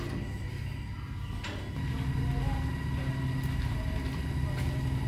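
Motorcycle engine running steadily as it approaches, getting louder about two seconds in. Two light clicks come in the first two seconds.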